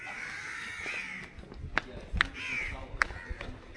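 Crows cawing: a long, harsh run of calls through the first second and a half and a short call near the end, with a few sharp clicks between.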